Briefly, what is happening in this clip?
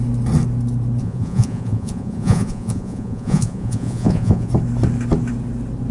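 Sandpaper wrapped over a popsicle stick rubbing against the ends of a guitar's frets, rounding them off: faint, irregular scratching strokes over a steady low hum.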